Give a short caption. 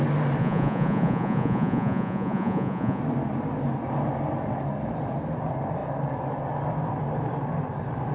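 A pack of Grand Prix class racing hydroplanes running flat out, a loud, steady engine drone.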